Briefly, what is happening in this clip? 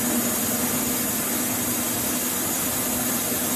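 Rhino 700 band sawmill's blade cutting through abrasive cement bricks.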